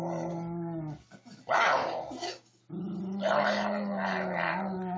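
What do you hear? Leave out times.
Miniature schnauzer growling.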